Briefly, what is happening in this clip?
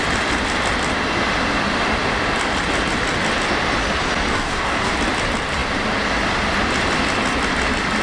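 Train running at a station platform.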